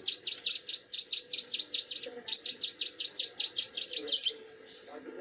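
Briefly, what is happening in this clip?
Young caged prenjak gunung (mountain prinia) singing.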